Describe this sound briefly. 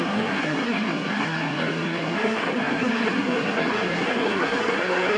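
Underfloor diesel engines of a Virgin Voyager diesel multiple unit running as the train pulls away along the platform. It is a steady drone whose low engine note wavers slightly in pitch.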